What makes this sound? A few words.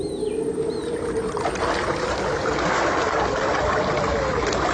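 river water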